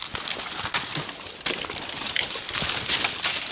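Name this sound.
dog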